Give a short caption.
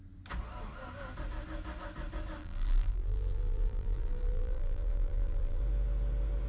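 Small pickup truck's engine being started.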